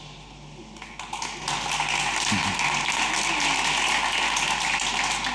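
An audience applauding, building up about a second in and holding steady, with a few voices murmuring beneath the clapping.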